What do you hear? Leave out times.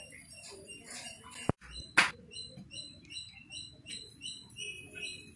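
Small birds chirping over and over in short high notes, with a few sharp clicks or knocks among them.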